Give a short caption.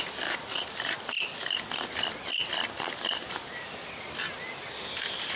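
Friction-fire bow drill in use: a wooden spindle spun back and forth by a bow squeaks and rasps as it grinds into the notch of a wooden hearth board.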